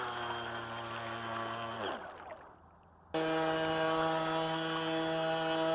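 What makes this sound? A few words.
electric motor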